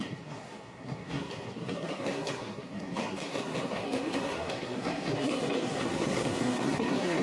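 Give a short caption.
Izukyu 8000 series electric commuter train approaching and running past, with wheel clatter over rail joints and a thin whine that slowly falls in pitch as the train slows to stop at the platform. The sound builds up.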